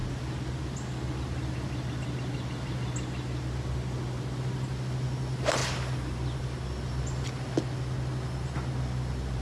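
Golf club striking the ball off the tee: a single sharp, loud click about six seconds in, followed about two seconds later by a much fainter click, over a steady low hum.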